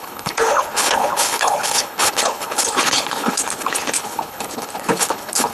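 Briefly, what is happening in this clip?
Metal tools knocking and clinking on metal in repair work on a rail joint.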